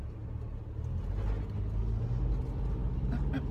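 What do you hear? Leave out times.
A 2009 Subaru Forester's flat-four engine and road noise heard from inside the cabin while driving.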